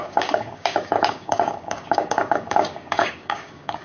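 A utensil stirring wet bread dough in a glass mixing bowl, knocking and scraping against the glass in a steady rhythm of about three to four strokes a second.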